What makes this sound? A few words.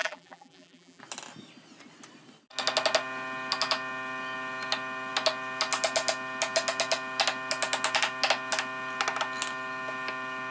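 hammer and chisel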